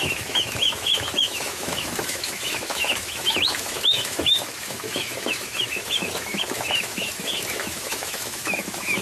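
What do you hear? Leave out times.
A group of ducklings peeping continuously, many short high peeps overlapping, with scattered light taps and scuffling from the birds feeding on the barn floor.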